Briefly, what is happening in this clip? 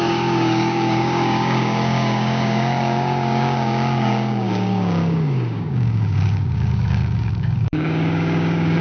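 Modified garden tractor engine at high revs, pulling a weight sled.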